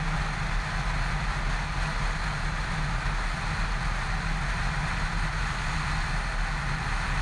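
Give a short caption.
Yamaha FZ6 motorcycle's inline-four engine running steadily at highway cruising speed, mixed with a constant rush of wind and road noise.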